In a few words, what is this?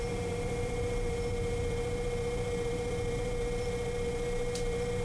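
potter's wheel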